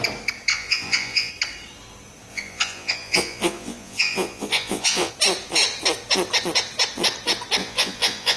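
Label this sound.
parakeet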